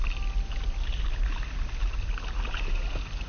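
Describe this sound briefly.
Kayak paddle strokes dipping and splashing in choppy open water, over a steady low rumble.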